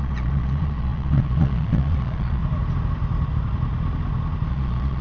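2015 Yamaha FZ-07's parallel-twin engine idling steadily through an aftermarket Akrapovič exhaust.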